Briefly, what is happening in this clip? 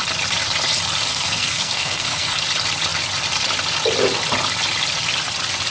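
Raw mutton pieces sizzling steadily in hot oil with whole spices, with a few brief clicks along the way.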